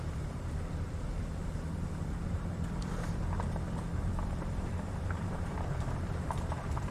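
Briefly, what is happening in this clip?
Car engine and road noise heard from inside a moving car, a steady low hum over rushing noise.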